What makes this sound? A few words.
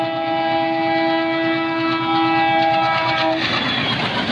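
train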